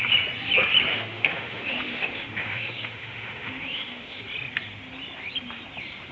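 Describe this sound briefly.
Birds chirping repeatedly, many short calls close together.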